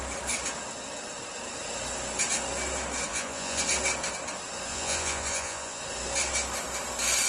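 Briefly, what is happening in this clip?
Unexplained noise from the front wheel area of a Jeep Wrangler Unlimited (JK).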